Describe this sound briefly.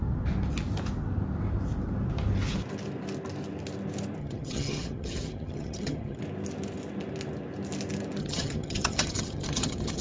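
Clear plastic sleeves and sticker packs crinkling and rustling in the hands, in irregular crackly bursts.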